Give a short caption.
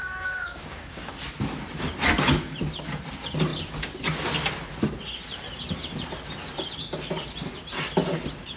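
A boxful of Cornish cross chicks a few days old peeping.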